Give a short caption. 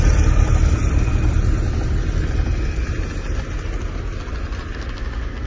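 A passing motor vehicle's engine dying away steadily as it drives off.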